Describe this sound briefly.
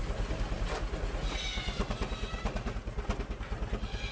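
Steam traction engine running under load, its exhaust beating fast and steady as it drives a flat belt.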